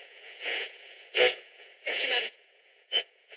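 Roberts portable radio hissing with static between stations, with short snatches of voices breaking through as it is tuned; the hiss fades about two and a half seconds in, leaving a couple of brief blips.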